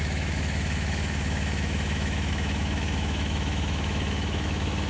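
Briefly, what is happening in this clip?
Kubota compact tractor's diesel engine running steadily.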